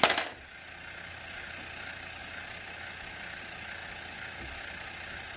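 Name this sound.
toy train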